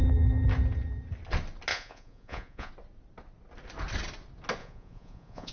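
Sustained horror score fades out over the first second or so. Then a string of faint clicks and knocks from a front door being unlocked and opened: a key working the lock and the knob turning, with a longer scuffing sound about four seconds in.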